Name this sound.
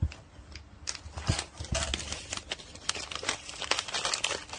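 treat pouch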